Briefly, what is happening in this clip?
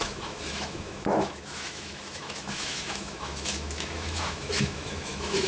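Metal loaf tins knocking and clinking as they are set down and shifted on a silicone mat, with bread dough pressed into them by gloved hands. Scattered single knocks.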